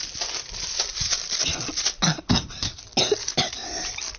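Close rustling and crinkling right at the microphone, with irregular clicks and crackles.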